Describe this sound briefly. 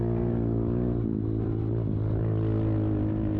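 Pit bike engine running hard, its pitch falling sharply and climbing back several times as it is revved up and down.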